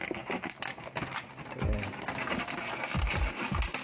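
Clear plastic blister packaging crackling and crinkling as it is flexed and pulled apart by hand, with a few dull knocks in the second half.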